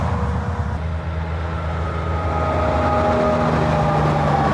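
Heavy trucks passing on a highway: a B-double semi-trailer's engine and tyre noise fades as it moves away. After a cut, a second truck hauling a B-double tanker approaches and grows louder, peaking about three and a half seconds in, with a hum of a few steady tones over the road noise.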